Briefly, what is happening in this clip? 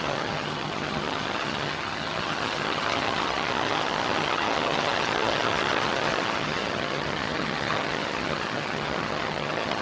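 Fountain water splashing, a steady rushing hiss.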